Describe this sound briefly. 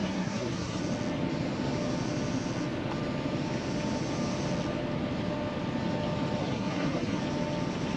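Steady drone of a passing ocean-going bulk carrier's engine and deck machinery, with several steady hums.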